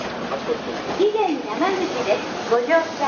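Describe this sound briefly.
Voices on a station platform beside a stopped commuter train as passengers get off, with the train's running noise underneath.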